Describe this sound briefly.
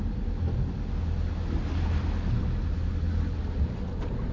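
Sailing yacht under way on its inboard engine: a steady low rumble with water rushing along the hull, and wind buffeting the microphone.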